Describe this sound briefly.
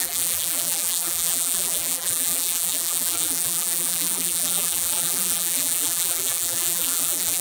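A row of foaming fountain jets in a shallow water channel, water gushing and splashing steadily.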